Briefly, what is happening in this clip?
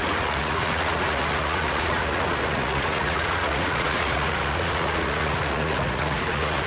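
Outboard motor of a center-console boat running steadily as it passes, a constant low hum under a steady hiss of wind and water.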